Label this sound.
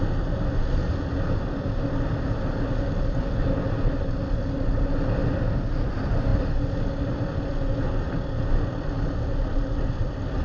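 motorbike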